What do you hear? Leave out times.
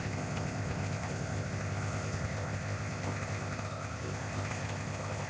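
Mahindra tractor's diesel engine running steadily as the tractor drives through deep paddy-field mud on iron cage wheels.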